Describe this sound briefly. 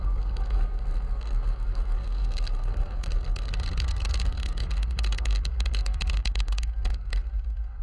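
Heavy wind buffeting on the microphone of a handlebar-mounted camera on a moving bicycle, with road and tyre hiss.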